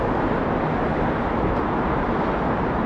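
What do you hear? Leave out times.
Steady noise of a car driving along a road: tyres on pavement and engine running at an even level.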